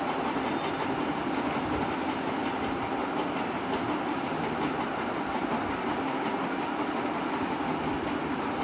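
A steady, unbroken rumbling background noise, like machinery or a passing vehicle, with no strikes or changes.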